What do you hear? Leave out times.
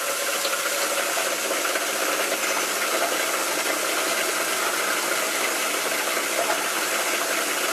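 Belt-driven plastic scrap granulator running, its flywheel spinning and its blades chopping plastic scrap into flakes: a steady, dense mechanical noise that holds at an even level throughout.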